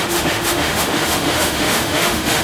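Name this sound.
power hammer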